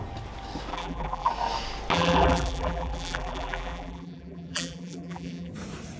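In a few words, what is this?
belt sander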